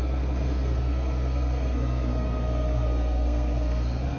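JCB Fastrac's AGCO Power 6.6-litre six-cylinder diesel running steadily at about 1,200 rpm under load on a PTO dynamometer, heard from inside the cab. The low drone dips slightly about four seconds in.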